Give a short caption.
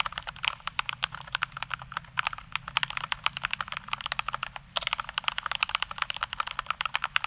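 Fast, continuous typing on a DA mechanical TKL keyboard with Gateron Red linear switches lubed with Krytox 205g0 and band-aid-modded stabilizers: a dense, unbroken stream of keystroke clacks.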